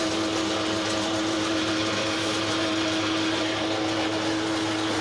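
A motor-driven machine running steadily with a constant hum over a whirring noise.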